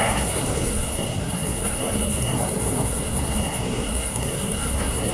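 Crickets chirping in high-pitched trills, each about a second long with short pauses between, over a faint steady background.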